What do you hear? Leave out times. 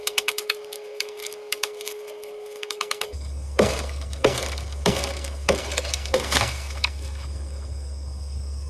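KA-BAR Pestilence chopper's SK5 carbon-steel blade hacking into green salt cedar (tamarisk) branches: a string of sharp chops with wood cracking and splintering.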